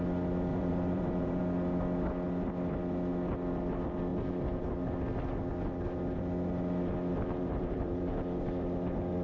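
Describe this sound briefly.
Yamaha 9.9–15 outboard motor running at a steady speed.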